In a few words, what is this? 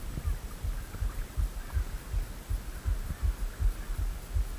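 fishing reel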